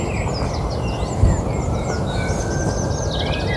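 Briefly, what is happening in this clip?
A faint wailing siren.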